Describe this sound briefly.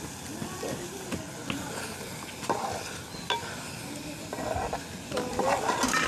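A metal spoon stirring and scraping scrambled egg in a thin metal bowl over a wood fire, with faint sizzling underneath.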